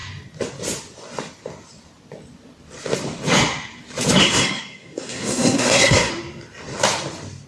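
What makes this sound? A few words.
karate gi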